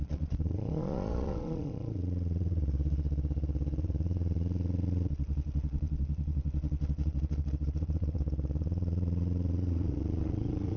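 Motorcycle engine heard from the rider's seat while riding: it revs up and falls back about a second in. It then runs steadily, its pitch slowly climbing as the bike accelerates.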